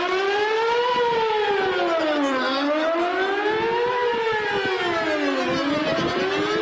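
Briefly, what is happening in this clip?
Outdoor tornado warning siren sounding a loud, steady wail.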